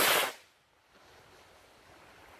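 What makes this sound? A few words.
firework rocket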